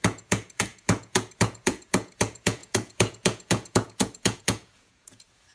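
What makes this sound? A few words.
knife chopping wood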